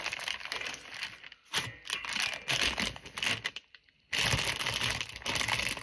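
Paper and packaging crinkling and rustling as items are handled, with a short pause a little past the middle.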